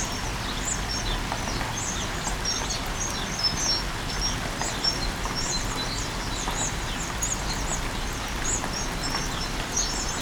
Opatje selo, Miren, Slovenija - Rainy day in Opatje selo
Rainy day, bird's singing, the church bell strikes twice for the announcement of half an hour.
Recorded with ZOOM H5 and LOM Uši Pro, AB Stereo Mic Technique, 40cm apart.